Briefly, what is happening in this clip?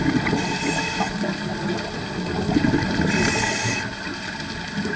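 Scuba diver breathing through a regulator underwater.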